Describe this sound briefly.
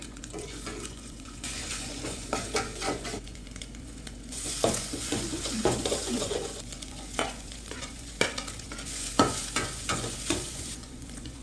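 Food sizzling in a hot pan as it is stir-fried, with frequent clinks and scrapes of a spatula against the pan.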